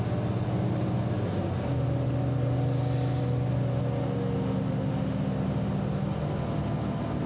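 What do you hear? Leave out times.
City transit bus heard from inside, at a passenger seat: the engine's low drone changes slowly in pitch as the bus drives, over steady road and tyre noise.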